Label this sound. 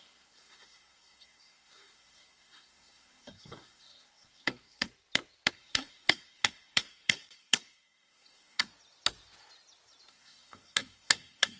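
hammer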